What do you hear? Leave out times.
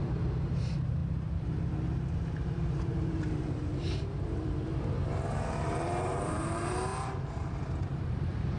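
Several cars pulling out one after another and driving past close by, their engines revving up and down over a constant low rumble.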